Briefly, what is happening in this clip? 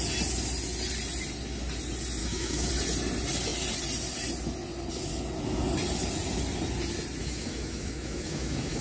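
Passenger cars rolling past with a steady rumble and wheels clicking over rail joints.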